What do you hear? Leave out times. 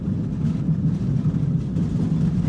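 Tram heard from inside the passenger car while running: a steady low rumble with a few faint clicks and knocks.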